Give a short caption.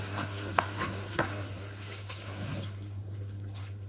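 Kitchen knife cutting raw chicken breast on a bamboo cutting board.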